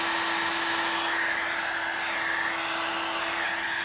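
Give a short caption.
Handheld hair dryer blowing steadily with a constant motor hum, pushing wet alcohol ink across the painting surface.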